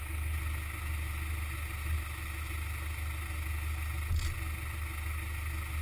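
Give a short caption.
Car driving on beach sand, heard from a camera mounted low on the body beside the front wheel: a steady low rumble of wind and tyre noise.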